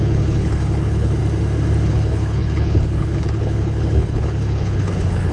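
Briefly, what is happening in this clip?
Vehicle engine and road noise heard from inside the cabin while driving: a steady low drone that shifts up and down in pitch several times.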